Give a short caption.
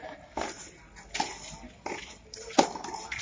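Tennis rally: a quick series of sharp knocks.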